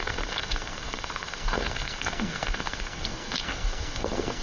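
Close-up sounds of someone eating and drinking: scattered small clicks and chewing noises.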